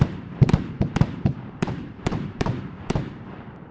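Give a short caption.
A 25-shot 500 g consumer fireworks cake firing.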